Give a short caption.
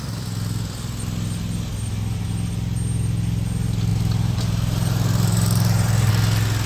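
Toro 42-inch TimeCutter zero-turn riding mower and the two 22-inch walk-behind mowers it tows, their engines running together while cutting grass.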